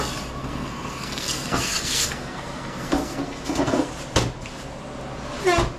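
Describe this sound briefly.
Pizza-kitchen work noise.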